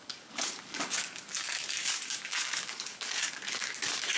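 Crinkling and rustling of food packaging being handled, in irregular bursts that get louder near the end.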